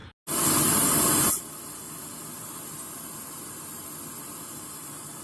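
Gas brazing torch flame hissing steadily while brazing copper refrigerant pipes on a freezer's condenser. It opens with a much louder, harsher hiss lasting about a second, then settles to an even hiss.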